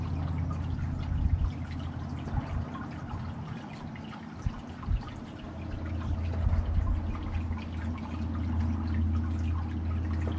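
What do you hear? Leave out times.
Tiered garden fountain trickling and splashing steadily, over a low steady hum, with a few brief louder splashes or knocks.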